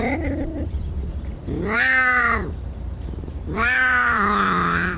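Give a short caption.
Ocelot calling.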